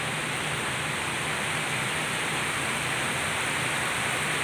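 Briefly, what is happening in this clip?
Heavy downpour: an even, steady hiss of pouring rain.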